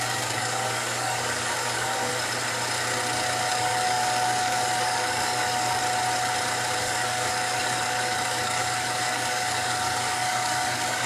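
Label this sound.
lathe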